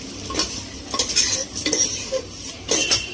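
Steel spoon stirring washed rice into frying capsicum masala in a pressure cooker pot, with repeated short scrapes against the pot, over a light sizzle.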